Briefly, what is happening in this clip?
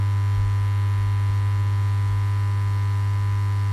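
Steady, low, buzzy electrical hum like mains hum.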